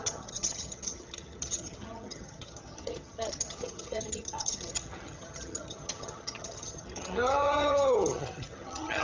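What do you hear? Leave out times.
Poker chips clicking and clattering as they are handled and stacked at a card table, under quiet table chatter.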